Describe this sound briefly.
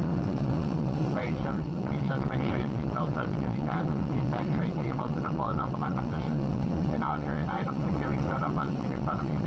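Steady cabin noise of a Boeing 737 airliner in flight, its engines and rushing air heard from a window seat inside the cabin.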